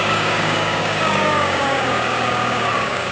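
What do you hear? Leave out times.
Kubota L3301 HST tractor's three-cylinder diesel engine running under load while the front loader pushes a heavy log through mud. Its pitch dips and rises several times.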